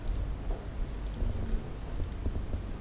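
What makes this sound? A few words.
computer mouse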